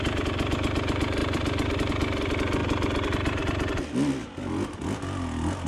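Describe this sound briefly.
KTM dirt bike engine running, idling between repeated throttle blips that make the pitch rise and fall.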